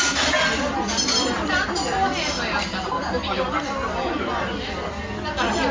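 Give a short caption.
Background chatter of several people talking.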